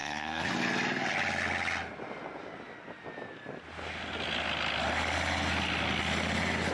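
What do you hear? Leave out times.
Tracked armoured vehicles, Leopard 1-based engineering and recovery vehicles among them, driving under load with their big diesel engines running loud.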